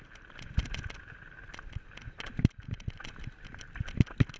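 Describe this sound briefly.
Fat bike rolling fast down a gravel and dirt trail: tyres crunching over stones and the bike rattling, with irregular knocks as it hits bumps, over a steady high whir.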